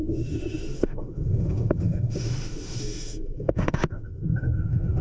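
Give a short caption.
Scuba diver breathing through a regulator underwater.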